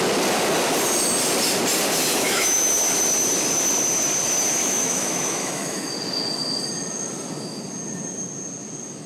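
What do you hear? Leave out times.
New York City subway train running past the station platform and away, its steel wheels rumbling and rattling on the rails.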